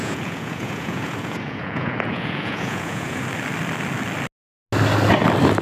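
Roar of brown floodwater pouring in a torrent over a breaching dam embankment, a dense steady rushing noise. It cuts off briefly about four and a half seconds in, then a louder rush of water follows with a low steady hum beneath it.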